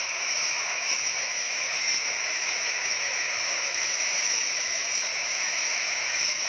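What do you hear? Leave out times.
Steady hiss of water spray and steam as a fire is doused with hoses.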